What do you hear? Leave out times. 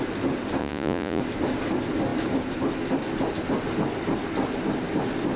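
ALn 668 diesel railcar under way, heard from inside its cab: a steady diesel engine drone mixed with wheel and rail noise from the track.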